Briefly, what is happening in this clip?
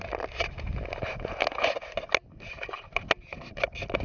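Footsteps crunching and scraping over loose limestone rock, with a trekking pole tapping on stone: an uneven run of sharp clicks and knocks.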